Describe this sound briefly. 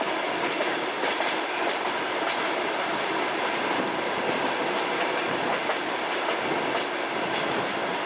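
Steady running noise of a moving passenger train heard from inside the coach, with scattered clicks of the wheels over the rails.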